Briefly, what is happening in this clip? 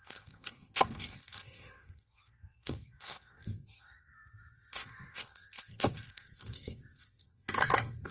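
A large knife cutting an onion on a wooden board.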